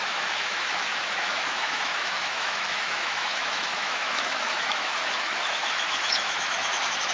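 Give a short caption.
Steady rain: an even hiss with a few single drops ticking a little louder now and then.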